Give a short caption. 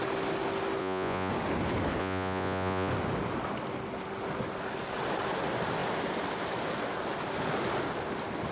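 Wind and water noise on the microphone.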